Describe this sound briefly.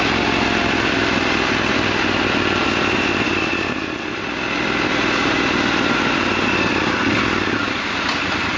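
Triumph Scrambler 1200 XC's 1200 cc parallel-twin engine running under way.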